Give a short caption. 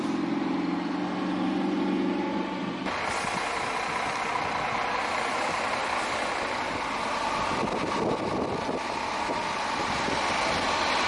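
Scania K360iB coach's rear-mounted five-cylinder diesel engine running as the bus moves off and passes.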